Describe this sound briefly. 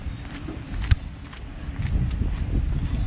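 Wind buffeting the camera microphone: an uneven low rumble that swells and fades.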